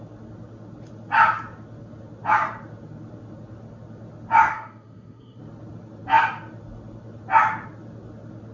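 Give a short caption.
A dog barking.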